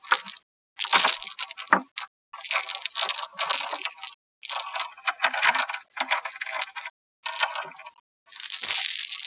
Sound effects > Objects / House appliances
chains foley
Chains being moved slightly, creating a weak tinkling sound
warehouse, foley, chain, metal